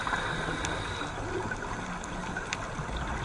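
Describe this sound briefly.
Scuba diver's regulator breathing underwater.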